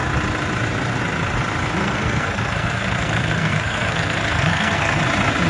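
Kia Bongo III 1.2-ton cargo truck's engine idling steadily.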